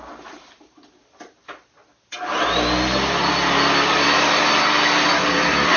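Sanitaire SC679J upright vacuum cleaner switched on about two seconds in. After a few faint knocks, the motor starts abruptly with a whine that quickly rises to pitch, then runs steadily.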